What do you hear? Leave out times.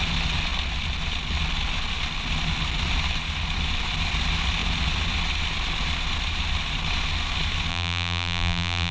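Audi A4 B6 driving on asphalt: wind buffeting the microphone of a camera mounted on the front fender, with tyre and road noise.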